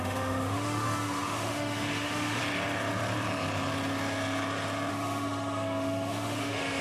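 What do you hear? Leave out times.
Lifted mud trucks on oversized tires running hard through a mud pit, their engines held at high revs.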